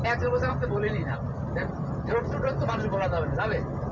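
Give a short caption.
Voices talking inside a moving bus or truck, over the steady low drone of its engine and road noise.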